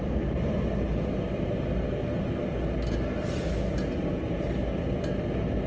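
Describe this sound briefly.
Steady low roar of a commercial gas wok range. A metal ladle clinks and scrapes against a steel wok now and then as the chicken curry is stirred.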